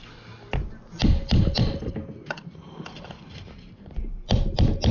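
Small hammer tapping a valve seal installer tool to seat new valve stem seals on a Honda B16 DOHC VTEC cylinder head. There are three quick taps, a pause of a few seconds, then three more quick taps.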